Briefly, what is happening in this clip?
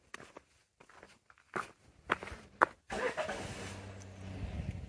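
Footsteps on cobblestone paving, a few uneven steps with sharp clicks.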